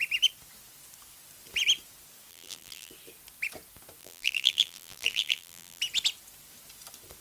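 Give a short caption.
Two ducklings peeping in short, high bursts, often in quick runs of three or four. Between the calls come light clicks of their bills pecking at ceramic saucers of crumbly feed.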